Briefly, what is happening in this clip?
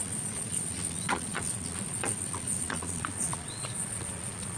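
Forest ambience: a steady high-pitched insect drone.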